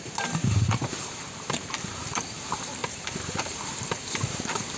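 Cast-iron hand pump being worked, its handle and linkage clicking and clanking irregularly, about two knocks a second, with a heavier low thump about half a second in.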